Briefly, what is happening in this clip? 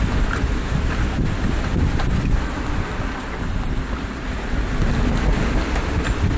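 Strong wind of about 30 knots and breaking waves around a 36-foot sailboat in a rough sea, heard from just inside the cabin. It is a steady low rush with irregular surges.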